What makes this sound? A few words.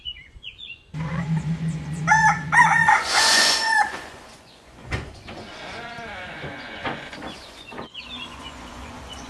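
rooster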